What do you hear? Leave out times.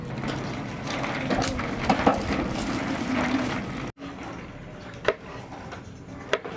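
Plastic wrapping crinkling and crackling as it is slit and peeled off a block of tempeh with a kitchen knife.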